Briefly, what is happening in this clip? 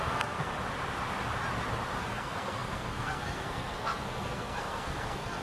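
A large flock of Canada geese on open water, honking on and off.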